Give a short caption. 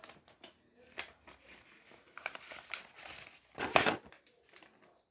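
Paper rustling and crinkling as it is handled and cut with scissors.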